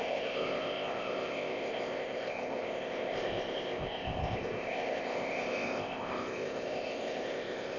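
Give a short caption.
Radio-controlled wheel loader running steadily as it drives and scoops into a dirt pile. The sound is a continuous mechanical drone.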